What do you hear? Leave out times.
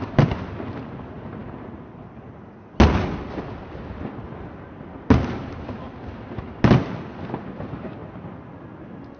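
Aerial firework shells bursting one after another at irregular intervals, roughly twenty sharp bangs, each trailing off in echo, over a continuous background rumble.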